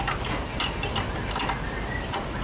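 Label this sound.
hand tool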